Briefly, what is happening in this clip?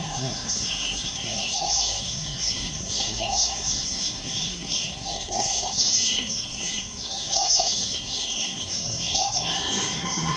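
Many small birds chirping at once in a dense, steady chatter.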